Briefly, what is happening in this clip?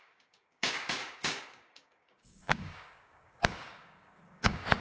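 Smith & Wesson M&P15-22 semi-automatic rifle firing supersonic .22 LR rounds: about nine sharp shots in uneven groups, each cracking and trailing off in an echo.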